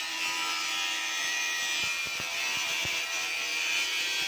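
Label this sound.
angle grinder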